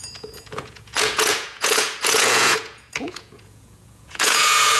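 Cordless Snap-on impact wrench hammering in a string of short trigger bursts on a rusty strut top nut. The nut doesn't break loose, and the strut shaft spins with it.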